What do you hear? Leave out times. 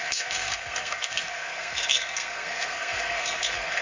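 Thin plastic packaging bag crinkling and rustling as it is handled and pulled open, with many small sharp crackles.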